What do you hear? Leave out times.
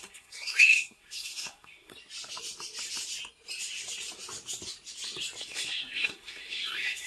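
A cockatiel breeding colony chattering, with a steady stream of soft chirps and a few sharper calls, along with pattering as the birds peck at leafy twigs.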